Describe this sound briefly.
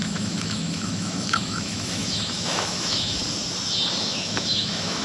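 Grass rustling and small clicks as hands work a landed bass free in tall grass.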